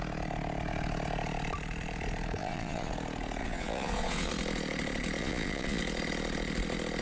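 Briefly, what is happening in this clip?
Stihl chainsaw running at full throttle.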